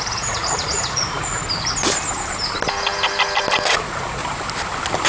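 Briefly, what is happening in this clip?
Shallow creek water running steadily over stones.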